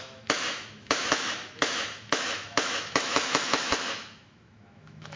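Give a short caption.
Elite Force Glock 19 gas blowback airsoft pistol by VFC firing a string of about a dozen sharp shots, each with a brief trailing hiss.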